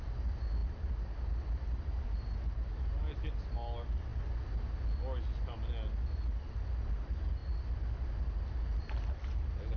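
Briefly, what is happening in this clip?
Wind buffeting the camera microphone.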